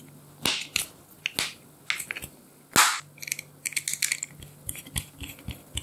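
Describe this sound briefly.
Sharp clicks, taps and knocks of small metal parts and hand tools being handled during compressor repair work.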